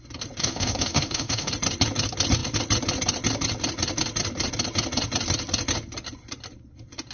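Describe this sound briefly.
Antique Singer Model 20 toy sewing machine cranked by hand.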